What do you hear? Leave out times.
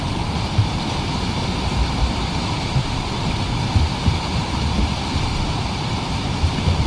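Fast river rapids rushing over rock ledges close by, a steady unbroken rush of whitewater.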